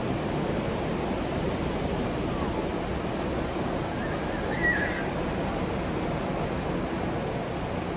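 Ocean surf breaking and washing up the beach: a steady, even rush of waves. About halfway through there is one short high chirp.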